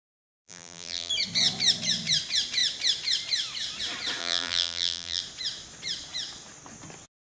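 Animal calls: a rapid run of high, falling chirps, about five a second, with a brief low call near the start. The recording cuts off suddenly.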